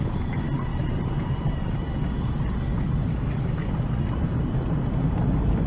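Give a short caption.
A small garden-railway train approaching and rolling past close by.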